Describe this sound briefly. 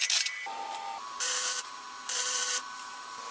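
Electric arc welding on steel.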